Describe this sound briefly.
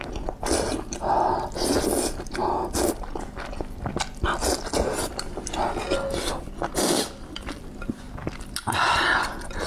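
Noodles being slurped from a bowl of spicy soup, with chewing in between.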